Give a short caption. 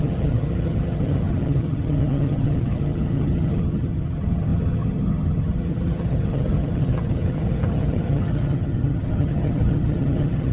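Hidromek 220 LC excavator's diesel engine running steadily, heard from inside the cab, its note changing a few times as the hydraulics are worked.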